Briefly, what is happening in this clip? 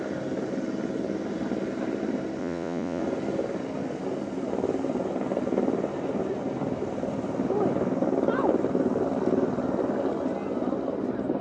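Steady drone of a helicopter, as picked up on news-helicopter footage, with faint voices underneath.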